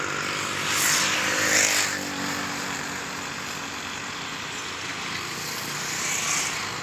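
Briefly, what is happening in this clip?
Farm tractor diesel engines running under load as the tractors work the soil.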